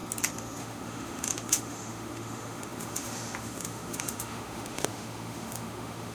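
A small plastic blind bag crinkling and crackling as a child's fingers pick at its taped end to tear it open: scattered soft crackles and a few sharper clicks, over a faint steady hum.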